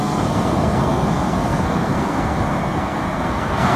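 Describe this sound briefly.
Pacific Ocean surf breaking and washing up a sandy beach.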